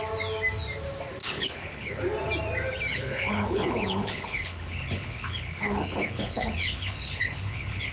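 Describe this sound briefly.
A flock of Brahma chickens clucking.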